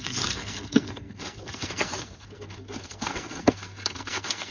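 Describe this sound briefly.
Paper and plastic shipping envelopes crinkling and rustling as they are handled, folded and sealed by hand, with a few sharper taps among the rustle.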